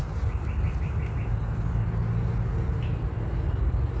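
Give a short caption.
Outdoor ambience.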